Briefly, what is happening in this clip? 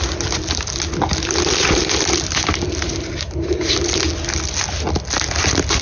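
Scissors cutting through a white padded poly mailer, with small snips and the plastic crinkling as it is handled and turned.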